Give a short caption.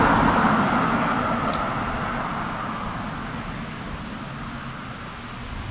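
A vehicle passing by.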